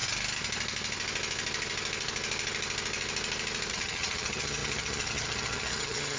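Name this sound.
snowblower engine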